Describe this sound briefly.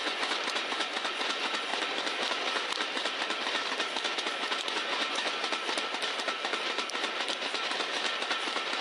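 A passenger train hauled by an LMS Black Five 4-6-0 steam locomotive, heard from an open carriage window while running at speed: a steady rush of wheels on rail and passing air.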